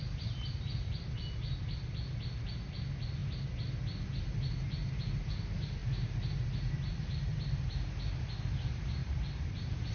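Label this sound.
chirping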